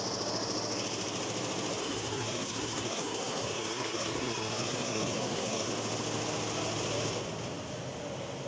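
Industrial multi-head embroidery machine with sequin attachments running, its needle heads stitching together in a rapid, steady mechanical clatter. Near the end the high hiss drops away and it gets a little quieter.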